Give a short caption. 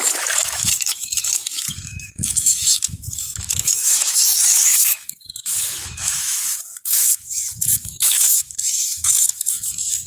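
Shallow seawater sloshing and splashing in irregular bursts around a wading person, with clothing rustling.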